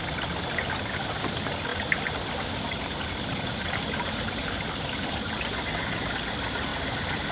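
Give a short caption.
Small stream trickling steadily among boulders, with scattered little splashes and plinks over a constant hiss of running water.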